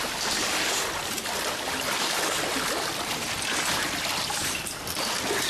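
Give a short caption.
Water sloshing and trickling, with small knocks and scrapes, as men crawl through a narrow, wet tunnel.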